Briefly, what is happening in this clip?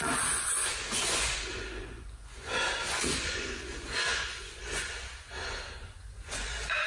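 Wooden tonfa swung through a kata.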